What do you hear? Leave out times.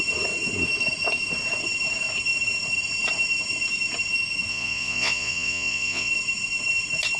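Close-up eating sounds from hand-eaten noodles and rice: wet mouth clicks and chewing.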